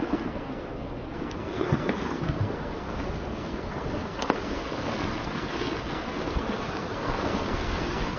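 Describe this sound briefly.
Sea waves washing against a rocky shore, rising and falling in several louder surges, with wind noise on the microphone.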